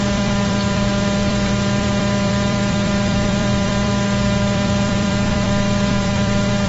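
Steady electrical mains hum with many evenly spaced overtones, strongest low down, unchanging throughout.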